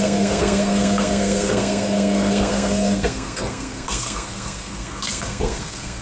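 Spatula scraping and tossing noodles in a stainless steel pot, with scattered clicks and scrapes against the metal. A steady hum runs underneath and stops about three seconds in.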